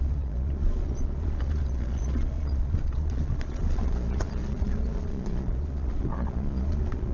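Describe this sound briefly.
Off-road SUV's engine running steadily, heard from inside the cab as it drives a bumpy forest track.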